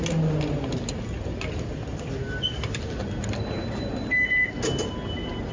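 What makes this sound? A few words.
fare gate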